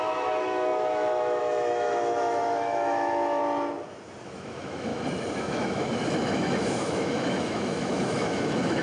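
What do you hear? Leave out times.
A diesel passenger locomotive's air horn, on CDOT 231, a GE P32AC-DM, sounds a long blast, a short blast.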